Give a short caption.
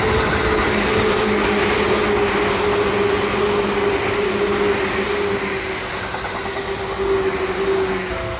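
Seibu Shinjuku Line electric commuter trains passing at speed one after another, a loud rush and rumble of wheels on rail. In the later pass a steady pitched hum runs under the wheel noise.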